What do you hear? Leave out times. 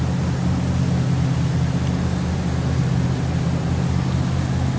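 Fishing boat's engine running steadily.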